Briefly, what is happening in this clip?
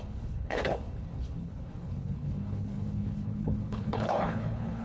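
Skateboard on concrete: a series of sharp clacks as the deck and wheels hit the ground.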